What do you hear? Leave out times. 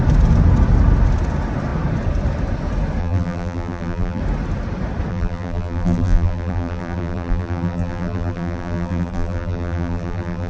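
Car driving on a road.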